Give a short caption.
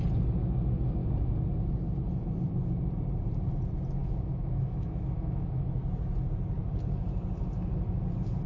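Vehicle engine running steadily while driving, with a deep, even rumble of engine and road noise and a few faint ticks above it.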